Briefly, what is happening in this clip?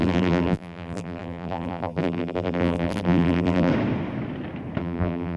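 Fireworks display: aerial shells booming and crackling over a steady rumble.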